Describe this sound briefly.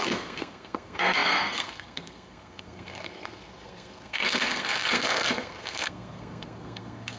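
Ceramic plates and a metal baking pan clattering in several bouts as a baked casserole is turned out.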